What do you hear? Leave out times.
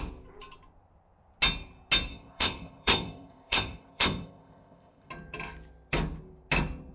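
Hammer blows on a steel catch-can mounting bracket clamped in a bench vise, bending it over.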